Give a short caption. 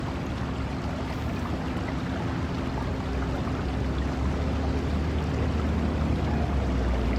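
Shallow creek water running steadily over a rocky riffle, with a low rumble underneath.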